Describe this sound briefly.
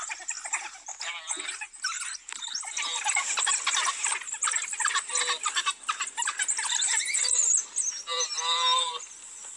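A pack of African wild dogs keeping up a shrill, rapid twittering and chirping at a kill.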